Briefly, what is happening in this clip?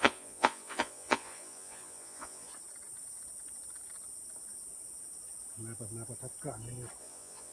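Steady high-pitched drone of forest insects.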